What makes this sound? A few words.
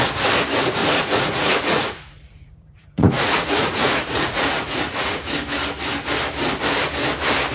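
sandpaper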